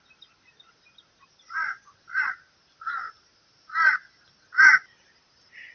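A bird giving five short harsh calls, faint and under a second apart, starting about one and a half seconds in.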